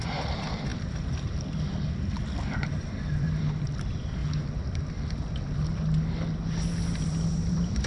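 Steady low rumble of wind and water around a small fishing boat, with a low hum that steps up and down in pitch and a few light clicks scattered through.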